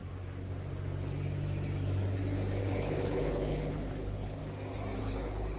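Motor vehicle engine running close by, with a steady low hum, swelling louder in the middle as traffic passes on the street.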